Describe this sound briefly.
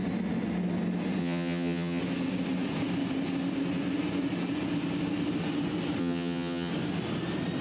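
Helicopter turbine engine heard from inside the cabin with its doors off, its whine climbing slowly and steadily in pitch as it winds up.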